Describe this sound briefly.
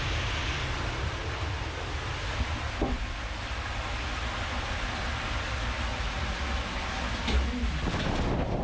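Steady rushing, hissing noise inside a trapdoor water slide's launch capsule.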